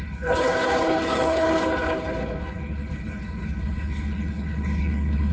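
Union Pacific diesel locomotive sounding its multi-note air horn in one long blast that starts about half a second in and fades out around two to three seconds in. Under it, the locomotive's diesel engine rumbles steadily and grows louder as the train approaches.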